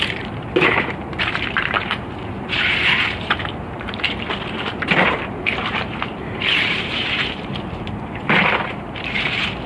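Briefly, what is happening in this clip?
Ice being handled and broken up in a plastic tray: repeated crunching and clattering of ice chunks.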